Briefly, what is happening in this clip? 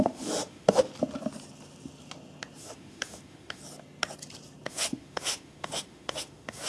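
Knife edge being stroked repeatedly across a sharpening surface, rapid rasping strokes while touching up one remaining spot on the edge.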